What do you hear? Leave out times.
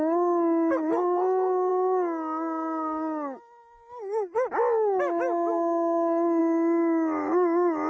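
Two wolf-like dogs howling.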